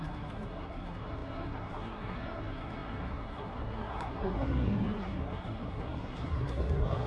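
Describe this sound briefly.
Road traffic: the low rumble of vehicle engines with steady tyre and street noise.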